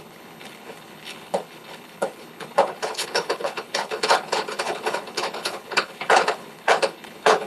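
Irregular clicks and taps of a stripped neutral wire and hands working inside a metal sub panel box. The clicks are sparse at first, then come thicker from about two seconds in, with the sharpest near the end.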